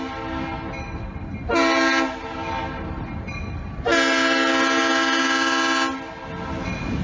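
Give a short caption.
Diesel locomotive's air horn sounding for a grade crossing: a long blast, a short one.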